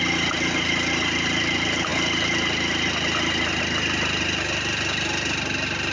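Motorcycle engine running steadily as the bike rides along a road, with a constant hum.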